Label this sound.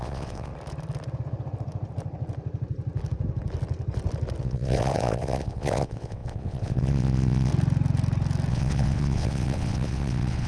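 motorcycle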